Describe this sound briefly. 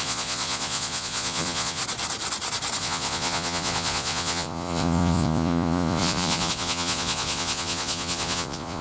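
Abrasive sanding sponge rubbed rapidly back and forth along a folding knife's grooved handle scale, rounding off its sharp milled edges.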